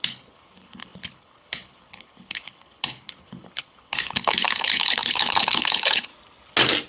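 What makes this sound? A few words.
blade scraping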